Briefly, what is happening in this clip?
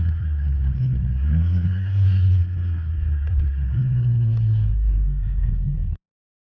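Snowmobile engine running steadily under way, heard from on board behind the windshield.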